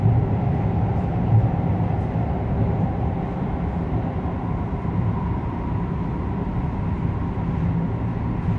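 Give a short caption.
Keio 8000 series electric train running at speed, its Hitachi GTO-VVVF inverter and traction motors giving a steady whine over the rumble of wheels on track.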